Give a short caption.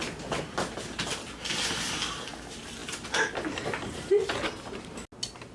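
Scattered light knocks and rustling of papers and small objects being hurriedly handled on an office desk.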